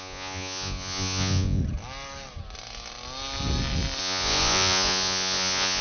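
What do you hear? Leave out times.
Small 23cc two-stroke gas engine of an RC bigfoot truck with a DDM tuned pipe, revving up and down repeatedly as the truck drives.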